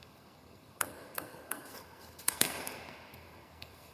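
A table tennis ball bouncing: sharp ticks, three about a second in and then a close pair, the last the loudest with a short ring after it.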